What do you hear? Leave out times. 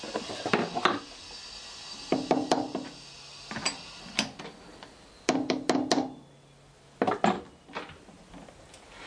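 Metal knocks and clicks as a metal lathe's three-jaw chuck is tightened with a chuck key around a stainless steel disk, with a few short whirrs.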